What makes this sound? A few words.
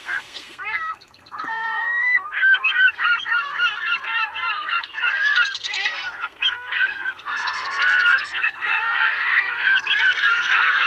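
bird flock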